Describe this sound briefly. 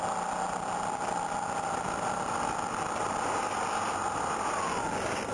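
Motorcycle riding at speed.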